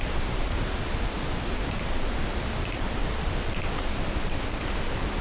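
Computer keyboard keys clicking: a few faint, scattered keystrokes, more of them near the end, over a steady low hum.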